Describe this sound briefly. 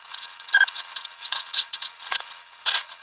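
Paper tearing: graph-paper sheets being ripped out of a spiral notebook and their side strips torn off. It comes as many short, sharp rips at irregular intervals, with paper rustling between them.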